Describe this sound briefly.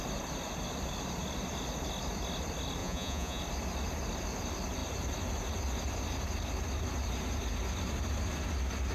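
Steady night chorus of crickets and other insects chirring.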